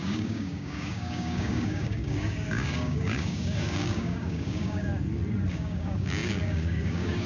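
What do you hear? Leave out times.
Several motocross bikes racing past on a dirt track. The engines rise and fall in pitch as they accelerate and back off, with no break throughout.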